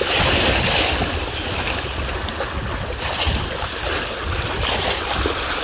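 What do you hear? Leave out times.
Wind gusting across the microphone: a steady rushing noise with a low, uneven buffeting rumble that swells and eases.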